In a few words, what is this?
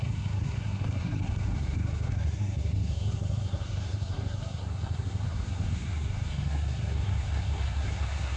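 4WD engine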